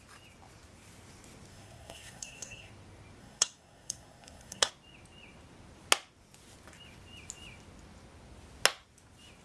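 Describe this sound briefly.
Pressure flaking a Texas tab chert preform with a copper-tipped flaker.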